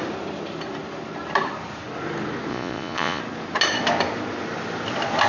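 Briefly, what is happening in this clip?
Steel socket and long breaker bar clinking on the rear axle nut of a 1970 VW Variant's drum brake as the nut is worked loose and off. The clinks and knocks are irregular and sharp, some with a short metallic ring.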